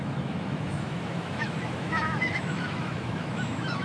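Calls of a flock of geese in flight: a cluster of honks about midway, and a few more near the end, over a low steady outdoor ambience.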